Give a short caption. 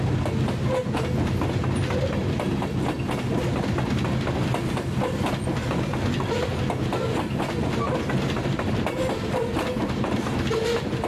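Covered hopper cars of a CSX grain train rolling past, their wheels clicking steadily over the track joints above a continuous rumble.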